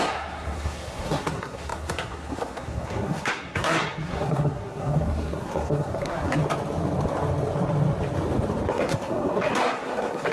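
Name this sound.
skateboard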